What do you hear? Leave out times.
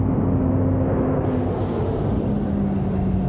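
Kawasaki Z650 parallel-twin motorcycle engine running under way over a steady rush of noise.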